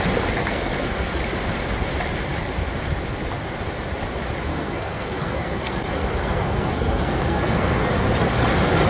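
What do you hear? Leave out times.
Small waves surging in over a rocky shore and washing back among the rocks.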